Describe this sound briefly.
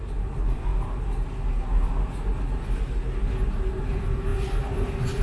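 Prague tram running along its track, heard from on board: a continuous low rumble under a steady motor hum, with a few short hissy swells of wheel and rail noise.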